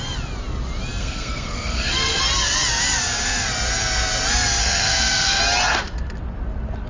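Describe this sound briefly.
FPV quadcopter motors whining.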